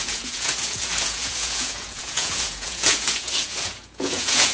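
Clear plastic bag crinkling and rustling as it is tugged and pulled off a loudspeaker cabinet, with a few louder crackles in the second half.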